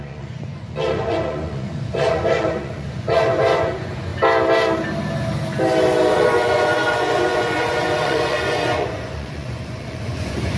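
Freight locomotive horn sounding four blasts of about a second each, then one long blast of about three seconds, over the rumble and clatter of the passing train. The horn starts again near the end.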